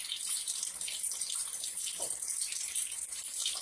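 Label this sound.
water tap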